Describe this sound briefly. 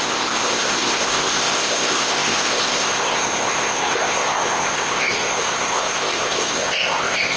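Water rushing over the rocks and small cascades of a boulder-strewn rainforest stream: a steady wash of noise.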